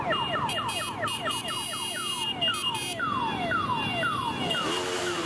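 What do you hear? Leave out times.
Many motorcycle engines running together in a slow group ride, with riders revving now and then.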